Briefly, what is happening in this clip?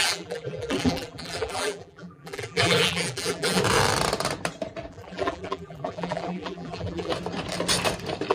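Small wooden partridge shipping boxes being handled and closed: wood scraping and rubbing on wood.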